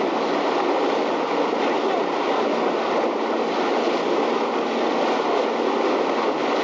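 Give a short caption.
Steady rushing noise of a motor launch under way, its engine running and water rushing past the hull, with no distinct events.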